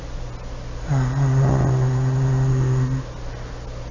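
A man humming a long, steady, low closed-mouth 'mmm' for about two seconds, starting about a second in.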